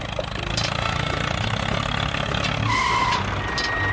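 Diesel tractor engine sound running steadily, with two short high beeps about three seconds in.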